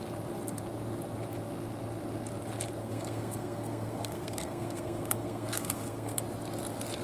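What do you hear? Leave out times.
Two cats crunching dry kibble from bowls: many small, sharp crunches scattered irregularly, over a steady low hum.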